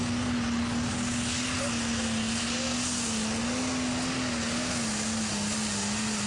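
A tractor-pulling tractor's engine running flat out under load as it drags the weight sled. Its loud, steady pitch wavers slightly and sags a little near the end.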